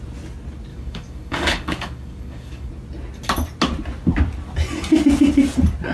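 A dog pushing through a pet door flap: a couple of sharp knocks of the flap about three and a half seconds in, then a short run of low pulsing sounds from the dog.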